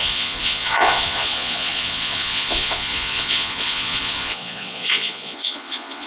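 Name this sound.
tap water, knife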